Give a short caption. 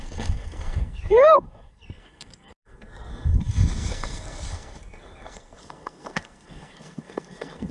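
Mountain bike riding down a loose, rocky dirt trail: wind rushing on the microphone and tyres and frame rattling over the ground.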